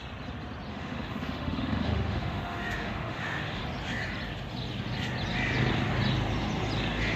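Crows cawing again and again, short calls under a second apart, over a steady low rumble of street traffic.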